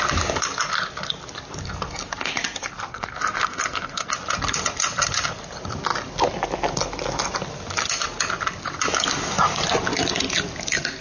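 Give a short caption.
Small dog crunching dry kibble in its bowl, close up, with sharp irregular crunches. Later it laps water from a bowl in quick, even tongue strokes.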